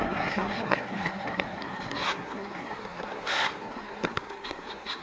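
Durafly Tundra RC plane with its electric motor throttled back: a steady hiss of rushing air, broken by scattered sharp clicks and two short bursts of noise, without the motor's whine.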